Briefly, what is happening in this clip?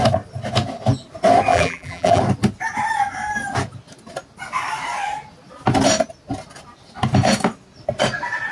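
Chickens clucking and crowing in repeated calls. Sharp knocks of wood and metal cut in as the drawer-slide blocks are handled and set down on the table.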